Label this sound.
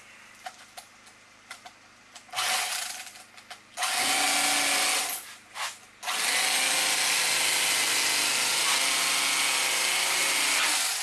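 electric knife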